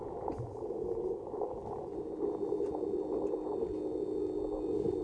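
Muffled low drone from a video trailer's soundtrack played over room loudspeakers, with a steady low tone joining about halfway through.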